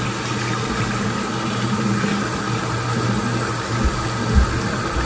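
Bathroom sink tap running steadily into the basin while the water is brought up to warm. Two soft low bumps come near the end.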